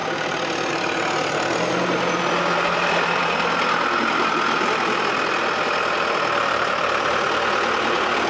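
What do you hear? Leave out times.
John Deere tractor's diesel engine running as it drives carrying a loaded grape bin.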